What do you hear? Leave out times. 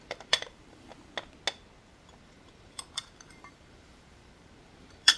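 Light metallic clicks and clinks of loose Allen bolts being turned out by hand from the chrome clutch-side cover of a Yamaha Virago XV750.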